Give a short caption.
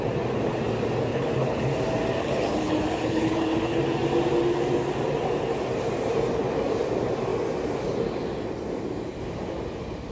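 Meitetsu 2200 series electric train pulling out of a station. A steady hum while it stands gives way to a rising electric motor whine as it accelerates, with wheels rumbling past.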